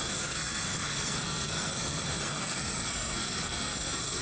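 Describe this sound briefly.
Handheld rotary tool running steadily, its felt polishing wheel buffing a copper-plated pendant with white diamond compound to smooth out scratches.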